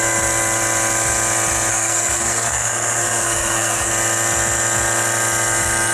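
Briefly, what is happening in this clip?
Small engine of a motorised knapsack sprayer running steadily at constant speed, a high, even hum while it drives spray out through a hand lance.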